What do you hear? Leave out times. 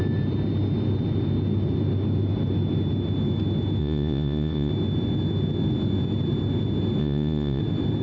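Steady drone of a turboprop airliner's engines and propellers heard from inside the passenger cabin.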